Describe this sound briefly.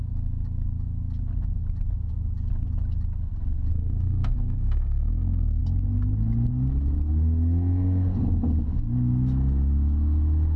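Supercharged four-cylinder engine of an R53 Mini Cooper S with a straight-piped exhaust, heard from inside the cabin. It revs up through the gears.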